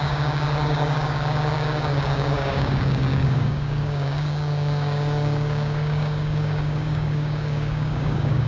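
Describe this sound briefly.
Camera drone's motors and propellers humming at a steady pitch, with a rough low rumble beneath.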